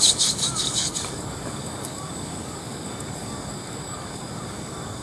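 Insects chirping in the grass: a fast, evenly pulsing high trill that fades out about a second in, leaving a faint, steady high insect hum.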